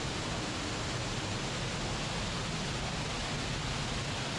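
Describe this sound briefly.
Waterfall rushing.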